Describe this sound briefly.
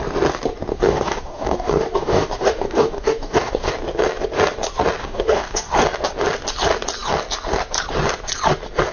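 Dense, continuous crunching and chewing of powdery shaved ice coated in matcha powder, bite after bite with no pause.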